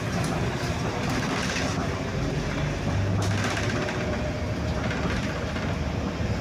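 Interior noise of a Mercedes-Benz Sprinter minibus driving: a steady low engine and road rumble with light rattles, and a louder thump about three seconds in.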